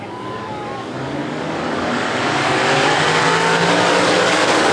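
A pack of dirt-track stock car V8 engines accelerating together, the sound swelling steadily and rising in pitch as the field comes toward the microphone, loudest near the end.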